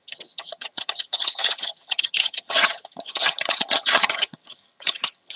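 Paper wrapper of a baseball card pack being torn open and crinkled by hand: a dense run of tearing and crackling for about four seconds, then a few lighter crinkles as the cards are drawn out.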